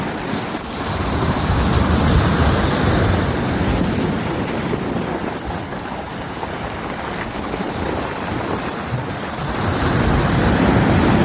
waves crashing off Portland Bill